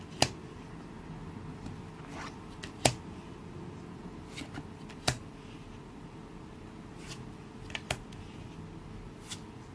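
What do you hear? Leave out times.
Game cards being handled and flipped through one at a time.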